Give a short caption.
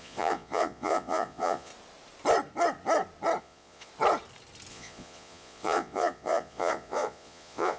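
Ten-month-old Jämthund (Swedish elkhound) baying at a bear hide: loud, sharp barks in quick runs of two to four, with short gaps between runs.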